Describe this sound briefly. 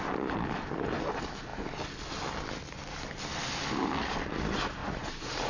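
A soaked black car wash sponge squeezed with shampoo lather: continuous wet squelching and crackling of foam.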